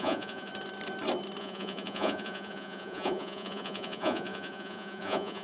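Laser engraver's stepper-driven gantry sweeping the head back and forth while raster-engraving wood. Each sweep ends in a knock at the reversal, about once a second, and a whine sounds on every other pass, over a steady hum.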